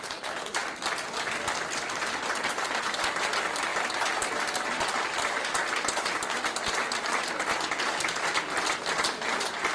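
An audience applauding: a steady round of many hands clapping, given as a tribute the speaker called for. It includes the speaker's own clapping near the podium microphone.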